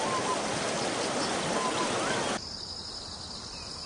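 Outdoor nature ambience: an even, soft rushing hiss with a couple of faint short whistles. About two and a half seconds in it cuts abruptly to a quieter, steady high-pitched insect drone.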